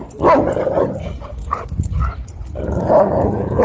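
A dog barking during rough play-wrestling between two dogs. There are three loud barks, about half a second in, a little after three seconds and near the end, with lower dog noises between them.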